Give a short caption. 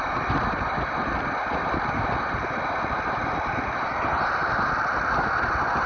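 Strong gusty wind buffeting the microphone.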